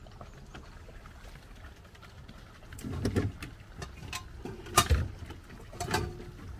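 Plastic water jugs and containers being handled and set down in a vehicle's rear storage: a few knocks and clunks begin about two and a half seconds in, with the sharpest click near the middle.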